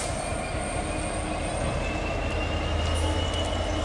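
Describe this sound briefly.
Freightliner Class 66 diesel-electric locomotive passing slowly, its two-stroke diesel engine giving a low rumble under a high whistling tone that slowly rises. A train of box wagons follows it.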